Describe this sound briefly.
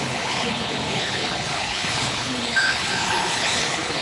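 Electric 1/10 off-road RC buggies racing on an indoor carpet track, their motors whining up and down in pitch as they accelerate and brake, over a steady hiss of tyres and hall echo.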